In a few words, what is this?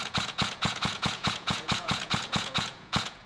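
airsoft gun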